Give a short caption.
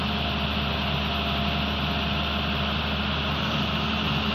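Diesel engine of a Doosan DX140W wheeled excavator running steadily under hydraulic load as it swings and dumps buckets of sand into a dump truck.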